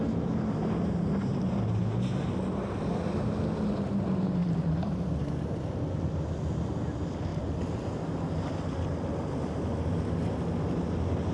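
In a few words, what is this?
motorboat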